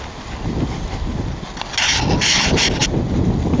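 Dry fallen leaves rustling and crunching underfoot, loudest for about a second midway, over a low wind rumble on the microphone.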